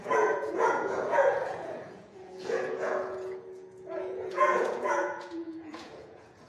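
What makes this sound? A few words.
dog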